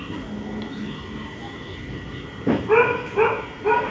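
A neighbour's dog barking: a quick run of four short, high yaps starting in the second half, after a faint quiet stretch.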